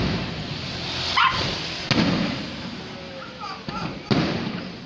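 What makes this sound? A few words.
fireworks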